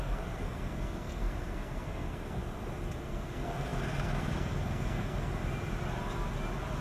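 Street ambience: a steady low rumble of vehicle engines, with a motor scooter's engine running close by from about halfway through, and faint indistinct voices.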